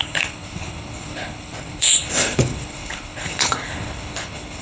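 Several light clicks or taps. The sharpest comes about two seconds in and another about three and a half seconds in, over a faint steady hum.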